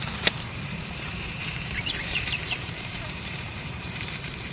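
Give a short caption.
Knife chopping red chilies on a round wooden chopping block, with scattered taps and knocks from handling food and bowls.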